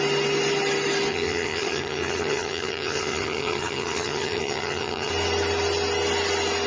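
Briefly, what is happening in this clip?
Pressure washer (jet cleaner) running steadily, its motor giving a constant hum under the hiss of the water jet, used to clean a refrigerated showcase's condenser coils.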